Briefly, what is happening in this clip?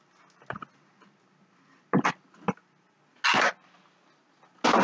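A box of trading-card packs being opened by hand: cardboard tearing and foil pack wrappers crinkling and rustling in many short, separate bursts.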